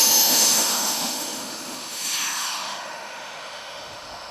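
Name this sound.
electric ducted fan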